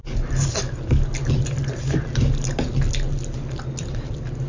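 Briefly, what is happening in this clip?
Cutlery clinking and scraping on ceramic plates and bowls, mixed with the wet sounds of eating by hand, over a steady low hum.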